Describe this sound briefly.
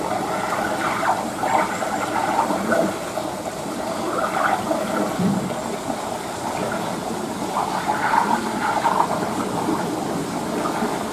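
Steady running and splashing water in a beaver enclosure's pool, an even rushing noise that swells and eases irregularly throughout.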